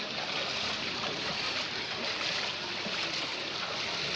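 Floodwater swishing and sloshing steadily as the wheels of a pedalled cycle push through the flooded street.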